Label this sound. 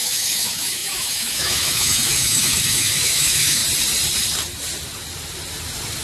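ambient noise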